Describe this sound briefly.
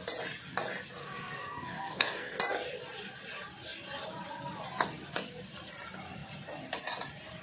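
Cubes of pork belly sizzling in a wok, with a metal spatula scraping and clinking against the pan as they are stirred; the pork is browning and rendering its own fat.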